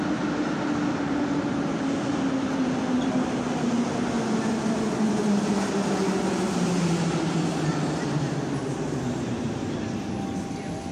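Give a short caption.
A Moscow metro 81-717/714 "Nomernoy" train pulls into the station and slows to a stop, with rumbling wheels on the rails and a whine from its electric traction motors.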